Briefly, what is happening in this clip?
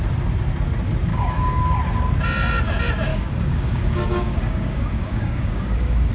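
Classic car engines idling and rumbling low as the cars drive slowly past.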